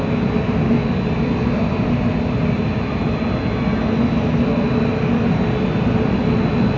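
Hurricane-simulator booth's blowers running at full speed, about 78 miles an hour: a steady rush of wind with a low fan hum underneath.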